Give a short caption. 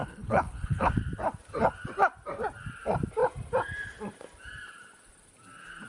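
Chimpanzees calling.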